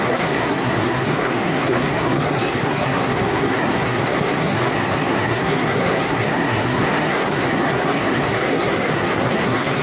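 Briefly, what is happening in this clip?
Shallow rocky forest stream rushing steadily over a small cascade. Now and then there is a faint sharp knock or splash as someone wades upstream through the water over the stones.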